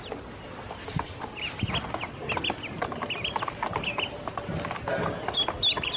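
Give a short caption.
Yellow ducklings peeping in short high chirps.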